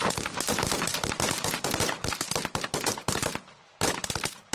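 Rapid 5.56 mm rifle fire from several Marines' M4 and M27 rifles on a firing line, shots overlapping densely for about three and a half seconds. After a brief pause, a few more quick shots come near the end.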